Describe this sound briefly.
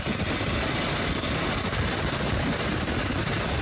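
Vertical bandsaw cutting through thin sheet metal: a loud, steady, harsh noise of the blade running through the metal.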